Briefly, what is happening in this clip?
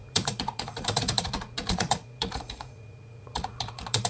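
Typing on a computer keyboard.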